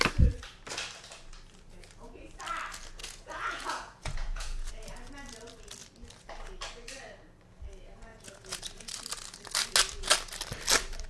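Foil trading-card packs of 2020 Panini Prizm Quick Pitch baseball crinkling and tearing open, faint for most of the time with sharper crinkling in the last couple of seconds.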